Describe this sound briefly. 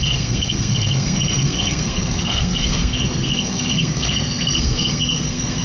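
Crickets chirping in a steady, even rhythm over a constant high insect whine.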